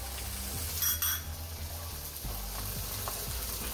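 Egg and spice omelette mixture sizzling steadily as it fries in hot oil in an aluminium kadai, with a quick cluster of sharp knocks about a second in.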